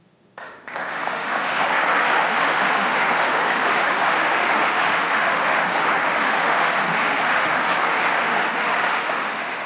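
Audience applause breaking out about half a second in after a brief hush, swelling quickly and then holding steady.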